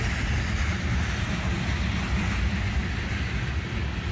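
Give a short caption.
Freight cars of a trash train loaded with waste containers rolling past, with a steady rumble of steel wheels on the rails.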